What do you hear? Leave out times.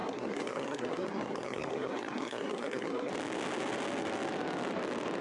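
Castillo fireworks display in full barrage: many aerial shell bursts and crackle merge into one continuous loud din, with a faint whistle now and then.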